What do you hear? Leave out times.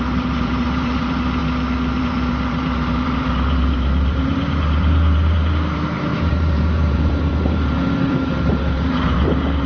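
Class 73/9 electro-diesel locomotive's MTU diesel engine idling with a steady hum.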